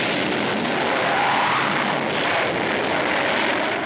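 Jet aircraft engine running with a steady roar, fading out near the end.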